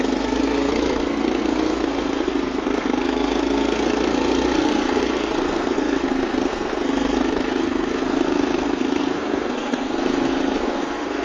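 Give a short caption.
Linhai ATV engine running while riding over rough ground.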